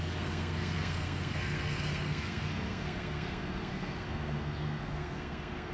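Steady low drone of a distant engine, easing off slightly in the second half.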